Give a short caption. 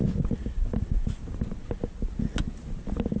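Irregular clicks and knocks of trekking poles and boots on rock during a scramble, over a low rumble of wind on the microphone.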